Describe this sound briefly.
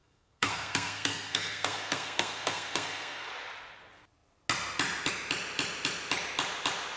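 Hammer tapping a knock-in tool to drive front connectors into a drawer front panel.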